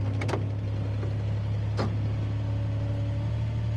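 Toro Workman utility vehicle's engine idling steadily while the vehicle stands still, with two sharp clicks, one about half a second in and one about two seconds in.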